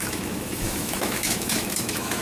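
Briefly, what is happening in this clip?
Italian greyhounds' toenails clicking and tapping on a vinyl kitchen floor as they shuffle and rear up, with scattered wet licking and smacking sounds.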